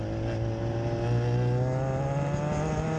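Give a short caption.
Open-wheel formula race car's engine, heard from an onboard camera at racing speed.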